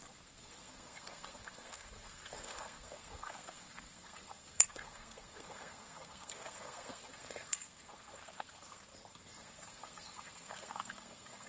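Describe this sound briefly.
Small waves lapping and trickling at the lake's edge in uneven swells, with a few sharp clicks.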